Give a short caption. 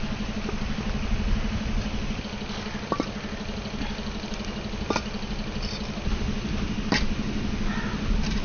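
A steady engine-like hum with a heavy low rumble. A few sharp knocks come as fired clay bricks are set down on the ground.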